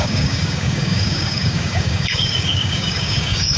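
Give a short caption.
Lakeside ambience.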